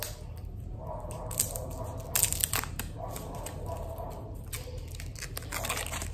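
Shiny gold candy wrapper crinkling and tearing as it is peeled off by hand, in a run of short irregular crackles with a louder burst about two and a half seconds in.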